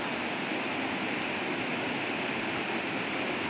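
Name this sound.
flowing water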